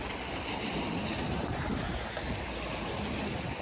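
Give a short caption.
Steady city street noise.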